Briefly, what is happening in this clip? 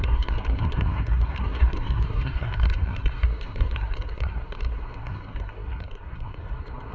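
Motorcycle riding on a wet city street in the rain: the engine running under wind buffeting on the microphone and tyre hiss on the wet road, with scattered ticks of raindrops hitting the camera.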